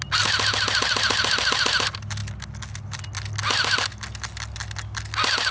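Battery-powered HK MP7 airsoft gun firing on full auto at about ten shots a second, with a mechanical whine under each string. It fires one burst of under two seconds, then two short bursts near the middle and the end. The shooter wonders whether it has run out of BBs.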